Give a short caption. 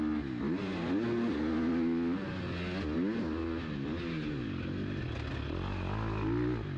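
A KTM SX-F 250 motocross bike's single-cylinder four-stroke engine is ridden hard. It revs up and drops off again and again.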